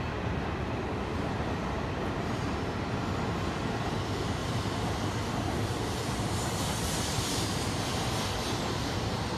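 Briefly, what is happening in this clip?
H5 series shinkansen, coupled to an E6, pulling out and gathering speed past the platform: a steady rumble of wheels and running gear.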